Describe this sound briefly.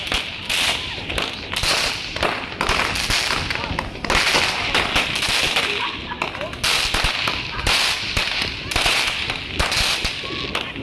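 Fireworks going off at close range, crackling and popping in a dense, unbroken run of sharp cracks.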